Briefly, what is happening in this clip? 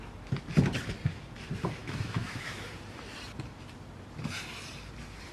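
Bare feet and bodies thumping and scuffing on foam floor mats, with fabric rustling, as two dancers lift, land and shift weight against each other.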